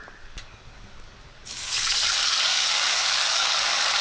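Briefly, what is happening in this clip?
Marinated anchovies sizzling as they deep-fry in hot oil in a kadai, with a wooden spatula stirring them.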